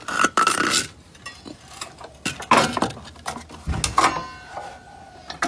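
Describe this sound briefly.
Scattered knocks, clicks and rattles of an electric scooter being handled: its plastic rear fender and metal frame knocking as it is lifted and propped up on a concrete block.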